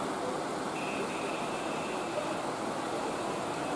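Heavy rain falling on a paved street, a steady hiss. A faint high steady tone comes in about half a second in, lasts over a second, and returns briefly near the end.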